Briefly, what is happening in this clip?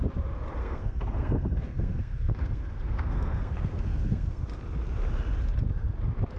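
Wind buffeting the camera microphone on a Transition TR11 downhill mountain bike riding fast down a trail, with tyre rumble over dirt and scattered clacks and rattles from the bike over bumps.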